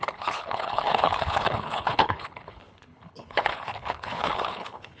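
Plastic wheels of a toy tractor rolling and crunching over gritty dirt and small stones, in two stretches: a longer one at the start and a shorter one from about three and a half seconds in.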